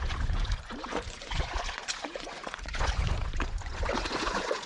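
Hooked brown trout splashing at the water's surface as it is reeled in to the net, in irregular splashes.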